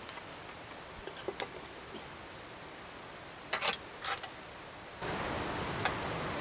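Metal camp-stove parts and cookware clinking and rattling as they are handled and set down: a couple of faint clicks, then a short cluster of sharp clinks about four seconds in.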